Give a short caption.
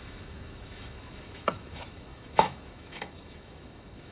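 A small wooden box being handled and its lid opened: a handful of short sharp clicks and knocks.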